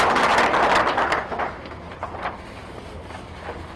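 Audience applause that dies away about one and a half seconds in, followed by quieter rustling of tissue paper being pulled from a gift bag.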